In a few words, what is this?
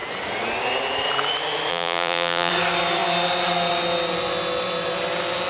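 quadcopter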